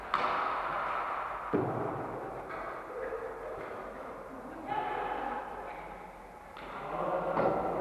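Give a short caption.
Sharp knocks of inline hockey pucks being struck and hitting hard surfaces, about ten of them at irregular intervals, each ringing on in a long echo around a large sports hall. Players' distant voices call out in between.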